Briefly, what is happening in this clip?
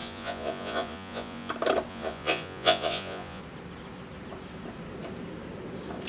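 Steel parts of a Honda B-series manual transmission clicking and clinking irregularly as hands fit and seat the gear stacks and shift forks in the open transmission case.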